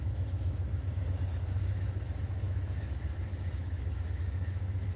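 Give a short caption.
Amtrak passenger train with two GE Genesis diesel locomotives pulling past at low speed: a heavy, steady diesel rumble.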